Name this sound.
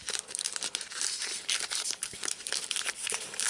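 foil wrapper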